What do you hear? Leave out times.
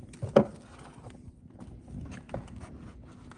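Hands handling electrical cable in a motorhome's plastic toilet-cassette hatch: irregular scraping and rustling with scattered sharp clicks as the cable is fed and fixed along the frame.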